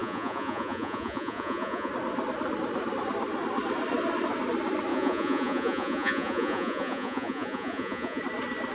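Steady rushing background noise, a little louder in the middle, with no distinct events.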